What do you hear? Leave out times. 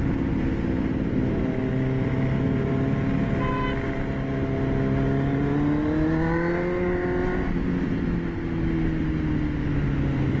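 Kawasaki Z900's inline-four engine accelerating through the gears.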